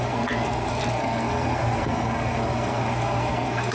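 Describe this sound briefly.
Whole biryani spices sizzling gently in hot oil in a pot, with a few faint ticks, over a steady low hum.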